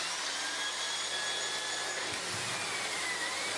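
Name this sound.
vacuum cleaner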